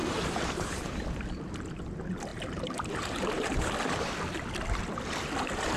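Wind buffeting the microphone over a steady wash of sea water. A single loud knock comes a little before four seconds in, likely from handling the rod and camera.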